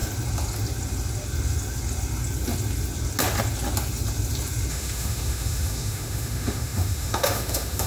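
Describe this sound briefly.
Metal tongs clicking against a plastic container and a mixing bowl as egg-coated okra pieces are lifted out and dropped into flour: scattered single clicks.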